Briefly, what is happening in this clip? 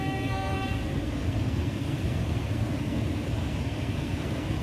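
Articulated tram running through a covered terminal, a steady low noise.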